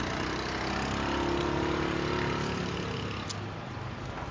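A motorbike engine running as it passes close by, growing louder to a peak about two seconds in and then fading away. There is a single sharp click shortly before the end.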